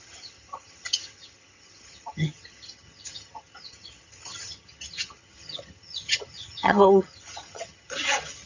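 Chickens clucking faintly now and then. About six and a half seconds in there is a short, louder vocal sound from a person.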